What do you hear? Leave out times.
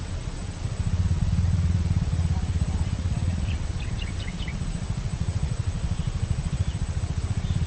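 Low rumble of wind buffeting the microphone, swelling and easing in gusts, with a few faint bird chirps now and then.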